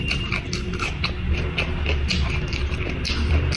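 Close-miked chewing of steamed whelk and fresh herbs: irregular crisp clicks and small crunches, with a few sharper clicks in the second half.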